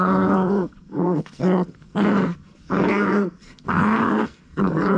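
Beagle puppy growling in a series of about seven short, rough growls, each under a second, with brief pauses between them.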